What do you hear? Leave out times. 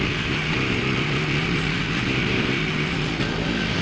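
Small petrol engine of a Groundhog HD99 towable hydraulic post hole auger running steadily at a constant speed.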